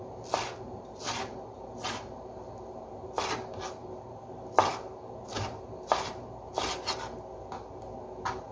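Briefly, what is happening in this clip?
Kitchen knife chopping raw chicken breast into small pieces on a cutting board.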